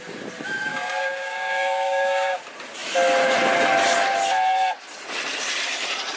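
Peppercorn A1 steam locomotive Tornado (60163) sounding two long blasts on its whistle, each a chord of several notes. After the second blast comes the rush and clatter of the locomotive and mail coaches passing close by at speed.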